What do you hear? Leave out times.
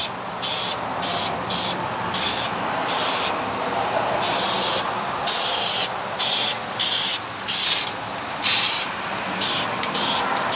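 Aerosol spray paint can spraying a hissing jet.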